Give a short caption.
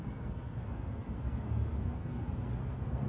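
Steady low rumble of street traffic, cars passing and running without a break, with a few faint ticks scattered through it.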